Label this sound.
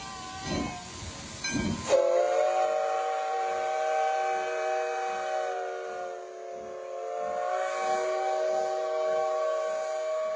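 steam whistle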